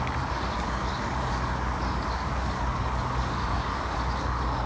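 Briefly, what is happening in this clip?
Waverunner Mk3 bait boat's battery-powered electric motors running at a distance: a steady low hum with a faint hiss.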